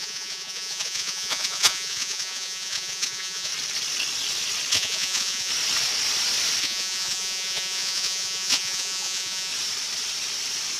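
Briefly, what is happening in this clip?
Chicken and vegetables sizzling steadily in a hot pan while freshly added cabbage and broccoli are stirred in, with a few faint clicks of the wooden spatula.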